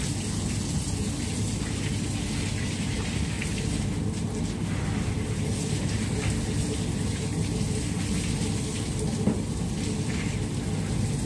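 Water running steadily from a garden hose with an even rushing hiss, over a faint steady low hum.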